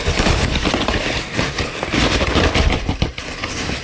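Flour being scooped out of a plastic-lined bag with a measuring cup: a run of irregular light knocks, taps and crinkles from the cup and the plastic bag.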